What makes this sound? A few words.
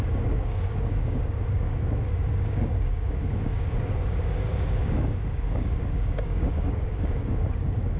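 wind noise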